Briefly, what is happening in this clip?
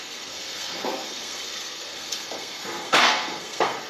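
Roof-sheet and tile roll forming machine running, blue steel sheet feeding through its forming rollers, with a steady mechanical noise and several irregular metallic clanks.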